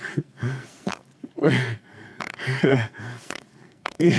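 A man chuckling and snorting: a run of short, irregular breathy bursts, some with a low voiced buzz.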